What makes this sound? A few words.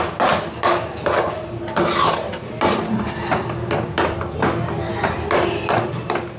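spoon in pan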